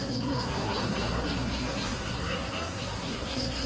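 Insect chirping: a run of short high-pitched chirps, about four a second, with a few longer clear notes near the start and again near the end, over a low steady hum.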